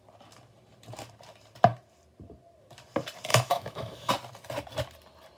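Toy packaging being opened by hand: scattered crinkling, tearing and small knocks, with a sharp knock about one and a half seconds in and a busier run of rustling through the middle.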